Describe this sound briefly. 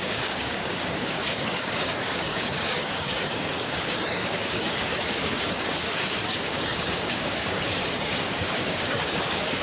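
Steady hiss of heavy rain from a torrential thunderstorm.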